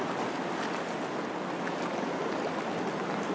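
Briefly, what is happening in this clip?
Steady heavy rain.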